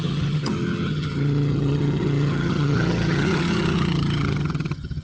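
Honda XR50 pit bike fitted with an 88cc big bore kit, its small single-cylinder four-stroke engine revving under load as it climbs a dirt hill in second gear. About four and a half seconds in, the engine drops back to a slow, pulsing idle.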